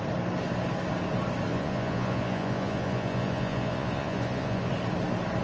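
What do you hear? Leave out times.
A steady mechanical hum runs throughout.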